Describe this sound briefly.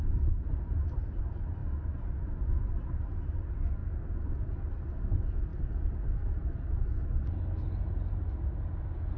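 Steady low rumble of a car driving, heard from inside the cabin.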